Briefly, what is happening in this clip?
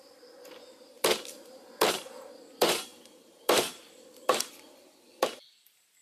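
Cleaver chopping raw Muscovy duck on a wooden chopping board.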